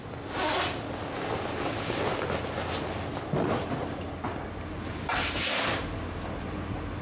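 Handling noise as the camera is carried and moved: clothing rustling close to the microphone, one sharp knock about three seconds in, and a longer rustle near the end, over a low room hum.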